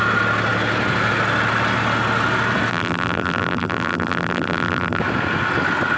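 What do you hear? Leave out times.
Tractor's diesel engine running steadily while the tractor moves along the road, a low hum with a steady high whine over it.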